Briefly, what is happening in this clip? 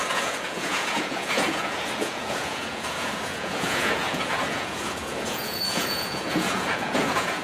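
Loaded coal hopper cars of a freight train rolling past at close range: steel wheels clacking over the rail joints, with a few brief high wheel squeals.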